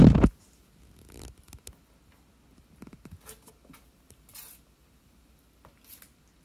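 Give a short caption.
Foster kittens play-fighting.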